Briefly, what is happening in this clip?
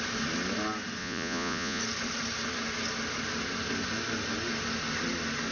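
Vertical band sawmill running with a steady, pulsing machine hum.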